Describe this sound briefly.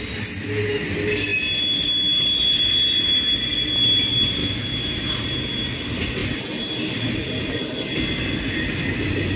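Norfolk Southern double-stack container train's well cars rolling past, picking up speed: a steady loud rumble of steel wheels on rail.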